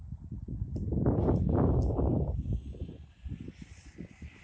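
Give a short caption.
Wind rumbling and buffeting on the microphone.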